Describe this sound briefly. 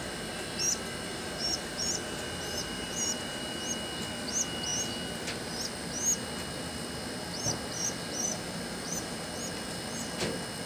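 Pigeon squabs squeaking to beg for food: short, high chirps in quick runs that go on through most of the stretch.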